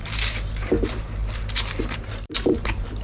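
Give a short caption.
A fork clinking and scraping against stainless steel plates in irregular taps, with close-up sounds of noodles being mixed by hand and eaten.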